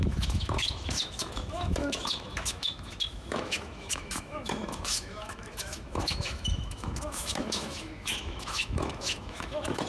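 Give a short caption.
Tennis rally on a hard court: repeated sharp hits of the ball off the rackets and its bounces on the court, with players' scuffing footsteps.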